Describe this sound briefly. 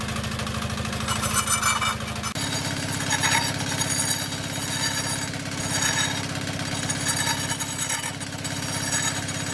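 Homemade wood lathe running steadily while a long-handled hand tool rough-turns a large spinning log.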